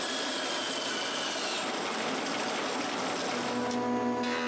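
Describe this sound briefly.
Bandsaw running and cutting through a hardwood piece, a steady rushing noise.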